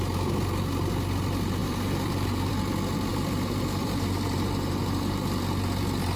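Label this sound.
backhoe engine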